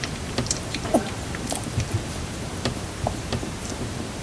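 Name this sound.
puppies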